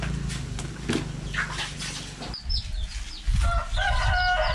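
Fowl calling in drawn-out, steady-pitched notes over the last second and a half, above a low rumble. A few faint clicks come before it.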